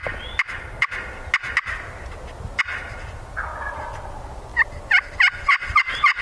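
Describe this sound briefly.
Woodhaven THP Crystal pot call worked with a wooden striker, imitating a hen turkey: scattered single clucks and short yelp runs.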